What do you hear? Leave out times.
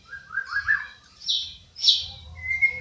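Domestic canary singing in scattered bursts of chirps and quick trills.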